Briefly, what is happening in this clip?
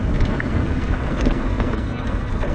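Scott Genius mountain bike ridden fast on dirt singletrack: wind buffeting the bike-mounted camera's microphone over tyre noise and the rattle of the bike on rough ground.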